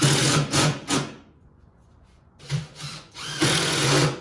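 Cordless drill driving 1 5/8 inch screws into birch plywood. The motor whines in several short bursts as each screw is run in, with a pause of about a second and a half in the middle.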